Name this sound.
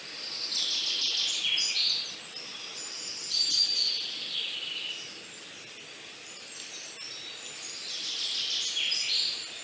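pencil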